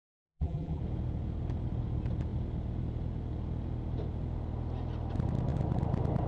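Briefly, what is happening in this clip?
Motorcycle engine running, heard from a camera on the bike.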